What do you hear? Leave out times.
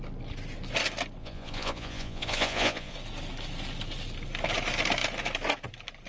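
Paper bag and napkins crinkling and rustling in hand, in several stretches, over a steady low hum inside a car cabin.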